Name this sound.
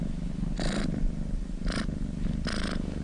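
cat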